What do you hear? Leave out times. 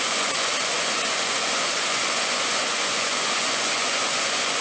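Sankai Falls, a stepped mountain waterfall, pouring down a rock face: a steady, even rushing of falling water, heavier in the hiss than in the rumble.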